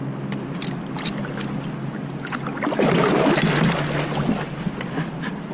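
A hooked carp splashing and thrashing at the surface as it is brought into the landing net, loudest about three to four seconds in, with scattered light clicks.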